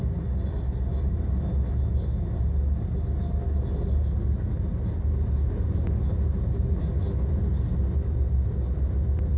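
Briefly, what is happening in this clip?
Steady running rumble heard inside the cab of a DB Class 185 (Bombardier TRAXX) electric locomotive travelling along the line, with faint high steady tones and scattered light ticks over it.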